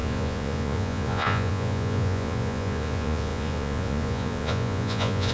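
Steady low electrical hum, with one sharp click about one and a half seconds in and a few faint ticks near the end from a plastic eyeshadow palette being handled.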